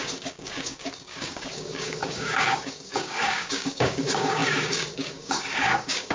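Chalk scraping and tapping on a wooden tabletop as a pentagram is drawn, with small handling clatter of objects; a faint steady drone lies underneath.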